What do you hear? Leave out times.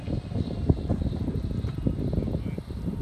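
A motor vehicle's engine running.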